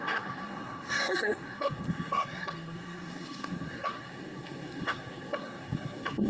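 A small horn giving a string of short, high toots at irregular intervals, one louder and longer about a second in.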